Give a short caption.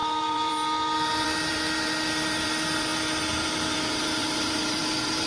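CNC router spindle running with a steady whine of several tones.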